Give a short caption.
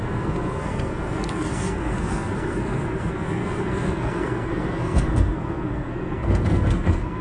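Steady road and engine noise inside a moving car's cabin.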